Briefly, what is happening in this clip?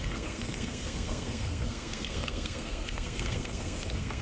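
YT Decoy electric mountain bike ridden on singletrack: wind rumbling on the GoPro microphone, over tyre noise and scattered clicks and rattles from the bike.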